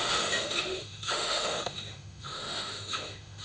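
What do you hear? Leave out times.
Cow being milked by hand.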